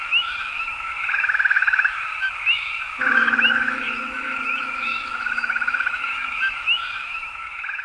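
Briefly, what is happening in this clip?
A night chorus of animal calls, frog-like.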